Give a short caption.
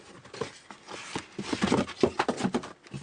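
Crumpled brown packing paper and cardboard being handled in a shipping carton.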